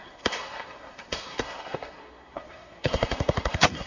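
Rifle shots fired one at a time, spaced irregularly. About three seconds in, a loud, fast, even rattle of about fifteen beats a second sets in and keeps going, with another sharp shot over it.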